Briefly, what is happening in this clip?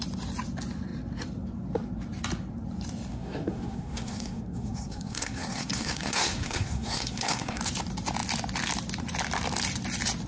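Cardboard trading cards being handled and sorted by hand.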